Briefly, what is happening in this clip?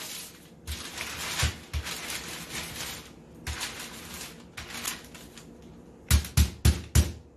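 Parchment paper crinkling and rustling as dough is rolled between two sheets with a wooden rolling pin, in repeated bursts.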